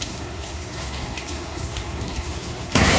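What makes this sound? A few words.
rain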